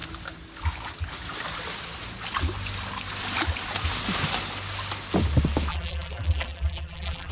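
Shallow muddy creek water sloshing and splashing as people wade and feel under the bank by hand for fish, with scattered knocks and a low rumble that gets louder about two-thirds of the way in.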